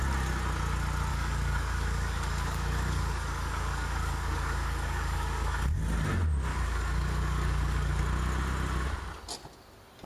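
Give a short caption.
A BMW E36 3 Series sedan's engine running steadily at idle.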